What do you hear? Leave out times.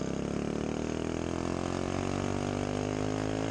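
Stage 3 Predator 212 single-cylinder four-stroke engine of a mini bike running hard under way.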